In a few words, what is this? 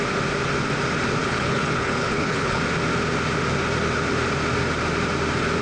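light aircraft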